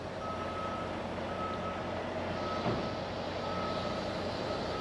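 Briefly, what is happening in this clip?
Semi-truck diesel engine pulling under load at low speed, as the tractor drags the reefer trailer over its locked tandem axles to slide them.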